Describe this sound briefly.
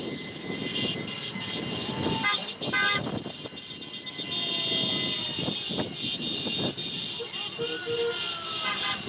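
Car horns honking over and over in a slow-moving motorcade, with wind buffeting the microphone of the moving vehicle in repeated swells.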